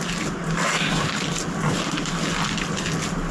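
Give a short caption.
Hand mixing wheat flour into mashed banana in a steel bowl: faint rubbing with scattered light knocks against the bowl.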